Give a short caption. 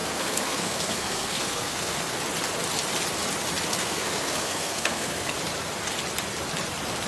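Steady rain-like hiss: an even, unbroken noise with a few faint scattered ticks, like rain falling on a surface.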